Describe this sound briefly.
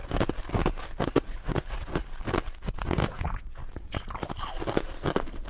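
Ice being bitten and crunched close to a lapel microphone, a dense run of sharp cracks and crunches.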